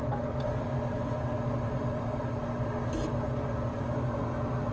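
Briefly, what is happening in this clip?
A steady mechanical hum over a low drone, starting suddenly and holding one even pitch, with a few faint clicks.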